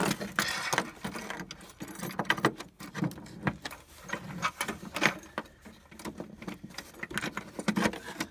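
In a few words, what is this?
light bar bracket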